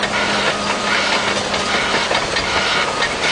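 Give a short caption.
Caterpillar D6T XL crawler dozer working close by: its diesel engine runs with a steady hum under a dense clatter of steel tracks.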